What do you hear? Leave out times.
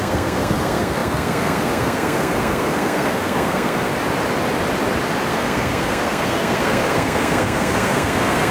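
Ocean surf breaking and washing ashore: a steady rush of waves that swells and eases slowly.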